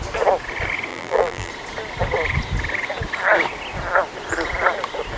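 A chorus of bullfrogs croaking in short, repeated calls, about one a second, over a steady high, pulsing trill.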